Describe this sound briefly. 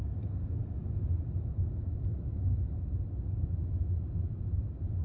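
Road noise of a moving car: a steady low rumble of tyres and engine, with no change in pace.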